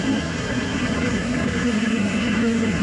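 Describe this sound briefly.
Steady jet engine drone with a low hum, heard through a display's speakers playing cockpit footage.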